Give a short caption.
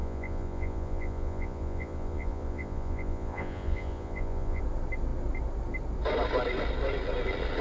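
Low idle rumble inside a stationary car's cabin.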